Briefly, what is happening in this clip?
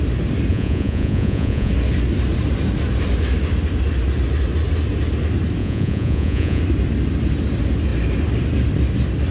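RJ Corman freight train rolling past: a steady, loud rumble of wheels on rail, with a few sharp clicks and squeals from the wheels now and then.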